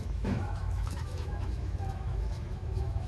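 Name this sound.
puppy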